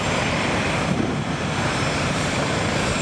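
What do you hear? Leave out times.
Airbus Helicopters EC145 T2 in flight: a steady rotor and turbine noise with a thin high whine from its turbines and shrouded Fenestron tail rotor.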